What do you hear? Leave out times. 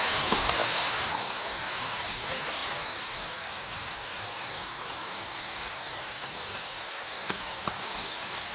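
Steady high-pitched hiss with faint scattered clicks.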